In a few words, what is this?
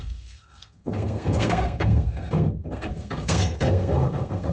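handling noise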